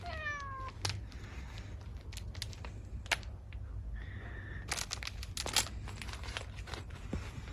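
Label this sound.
cat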